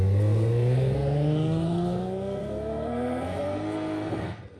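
Car engine accelerating hard in one long pull, its pitch climbing steadily, then dropping away abruptly about four and a half seconds in.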